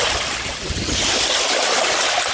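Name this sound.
sea waves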